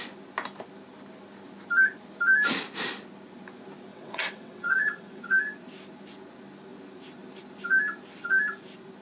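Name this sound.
telephone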